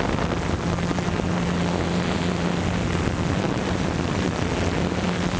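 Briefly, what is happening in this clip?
Tarot multirotor drone's electric motors and propellers buzzing steadily, heard from the camera on board, the hum's pitch wavering slightly. Wind noise on the microphone.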